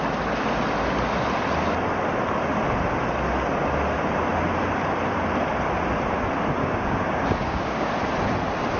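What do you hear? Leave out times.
Steady rushing 'zaa' of a river in flood after torrential rain: a fast, muddy torrent of floodwater pouring along and into the river it joins.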